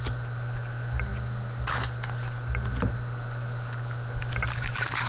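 Trading cards being handled and shuffled by hand: faint scattered clicks and rustles of card stock, growing busier near the end, over a steady low hum.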